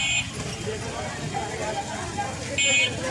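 A vehicle horn gives two short, high-pitched toots about two and a half seconds apart, over the chatter of a busy street market.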